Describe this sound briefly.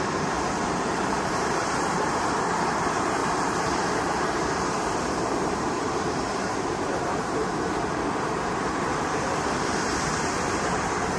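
Steady airport ramp noise from aircraft and ground equipment around a parked Boeing 747-8F freighter: an even rushing roar with no breaks, and a faint high steady whine over it.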